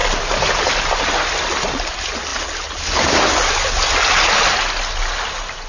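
Wind buffeting the phone's microphone: a steady rushing noise with a low rumble, swelling again about three seconds in.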